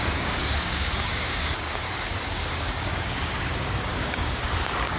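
Steady noise of wind and rain, with a low rumble from wind buffeting the phone's microphone.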